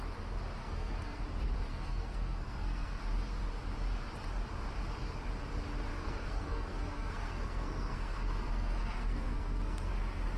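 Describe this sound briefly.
City street traffic.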